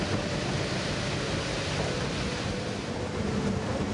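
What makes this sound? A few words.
funicular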